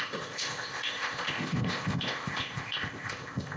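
Audience applauding, with single sharper claps standing out about two or three times a second over a steady patter, and crowd voices faintly beneath.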